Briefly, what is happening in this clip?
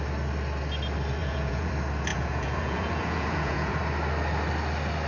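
SANY SY210C-9 crawler excavator's diesel engine running steadily under working load while it digs, swings and lifts sand, with a low, even drone.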